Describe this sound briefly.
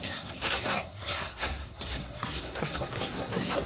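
A wooden turning stick stirring and mashing thick rice and millet fufu dough in a pot, rubbing and scraping in repeated strokes.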